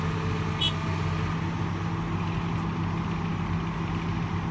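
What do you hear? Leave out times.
Heavy diesel engines of a tipper truck and excavator running steadily while the trailer's hydraulic hoist raises the bed and rock and soil slide out of the tailgate.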